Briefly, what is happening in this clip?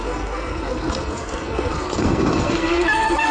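Motorcycle engine running at low speed while being ridden slowly along a dirt trail.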